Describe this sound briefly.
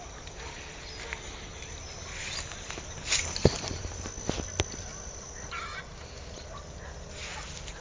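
Farm fowl calling in the distance, a few short calls over a steady outdoor background.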